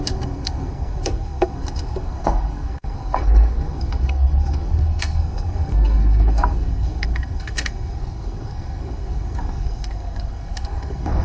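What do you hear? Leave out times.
Hand tools and small metal parts clicking and tapping during hand work in an engine bay.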